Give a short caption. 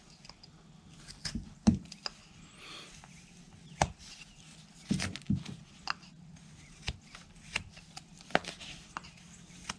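Carving knife cutting by hand into a basswood block: short, irregular slicing and scraping cuts with sharp ticks as the wood fibres part, deepening a cut line around the block.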